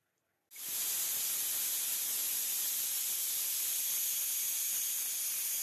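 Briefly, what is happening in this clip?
Aluminium pressure cooker's weighted valve letting off a whistle of steam.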